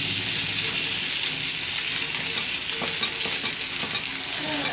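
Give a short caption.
Beaten egg sizzling in a hot skillet as chopsticks stir and scramble it, with scattered light taps of the chopsticks and a wooden spatula against the pan.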